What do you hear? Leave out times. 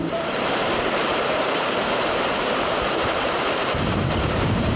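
Rushing water hiss.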